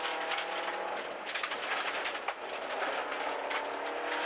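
Rally car engine pulling hard along a straight, heard from inside the stripped cabin over loud road noise; the engine note breaks off with a gear change about one and a half seconds in, then climbs again as the revs rise.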